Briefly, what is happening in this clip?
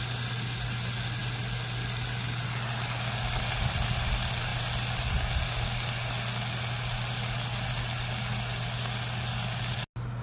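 A steady, high-pitched chirring of crickets over a low hum.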